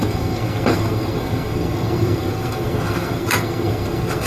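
A small knife cutting the seal of a cardboard box: three sharp clicks and taps, one about a second in and two near the end, over a steady low hum.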